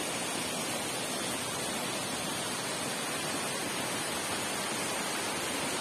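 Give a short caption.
Waterfall pouring over rock ledges into a pool.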